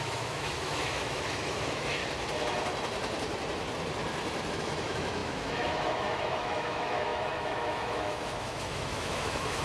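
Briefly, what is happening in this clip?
Freight train passing close by, its wheels rumbling and clacking over the rail joints.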